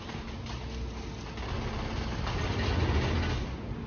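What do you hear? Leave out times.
Forklift and rear-loader garbage truck engines running with a low rumble.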